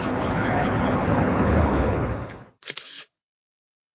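Steady outdoor road and wind noise that fades out about two and a half seconds in, followed by a brief camera shutter click.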